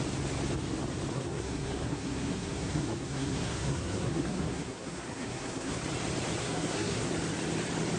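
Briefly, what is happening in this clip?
Jet boat's engine running steadily over the rush of water and wind.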